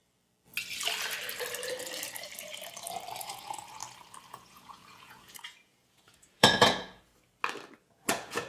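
Yeast starter poured from a glass flask into a glass mason jar, the splashing rising steadily in pitch as the jar fills. About a second after the pour stops comes a loud knock of glassware on the counter, then a few lighter clinks.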